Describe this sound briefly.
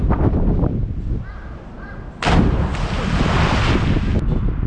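Wind buffeting the microphone: a loud, uneven low rumble.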